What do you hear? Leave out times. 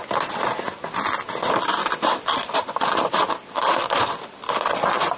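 Scissors snipping through a sheet of lined paper: many short cuts in quick succession all through, with the paper rustling and crinkling as it is handled.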